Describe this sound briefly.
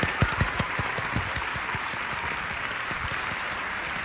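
Studio audience applauding.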